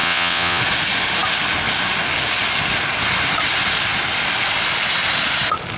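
Liquid soup ladled into hot oil in a blackened iron wok over a wood fire, sizzling loudly as it hits the oil. The sizzle drops sharply about six seconds in and goes on more quietly, with a few light clinks of the spoon against the pots.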